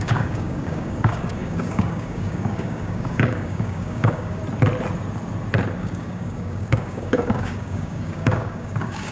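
A basketball bouncing on an asphalt court as it is dribbled, with sharp bounces coming irregularly, about once a second.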